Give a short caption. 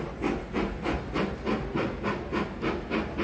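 Steam locomotive pulling away.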